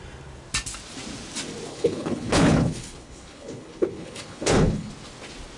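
Two doors of a Mercedes Sprinter van slammed shut about two seconds apart, with a few lighter clicks and knocks between them.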